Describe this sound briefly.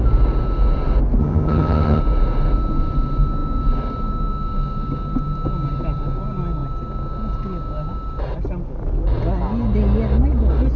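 Car interior noise while driving on a city street.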